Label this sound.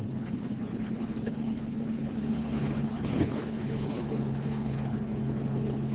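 car engine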